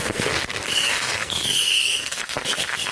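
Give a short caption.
A consumer firework cake firing one shot after another, a steady run of sharp bangs and crackling bursts with no pause.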